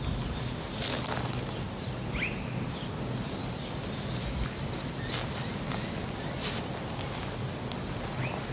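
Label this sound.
insect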